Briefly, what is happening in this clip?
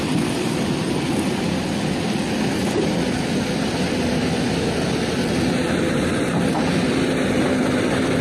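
Heavy diesel engines running steadily.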